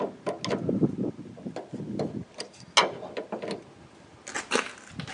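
Irregular small metallic clicks and scrapes of a screwdriver and a steel circlip being worked off a van's rear-door lock barrel, with a few sharper ticks standing out.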